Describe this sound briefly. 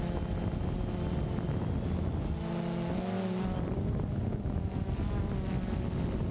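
Drone motors and propellers buzzing, recorded by the camera on board, over wind rushing on the microphone. The buzz shifts up and down in pitch as the drone manoeuvres.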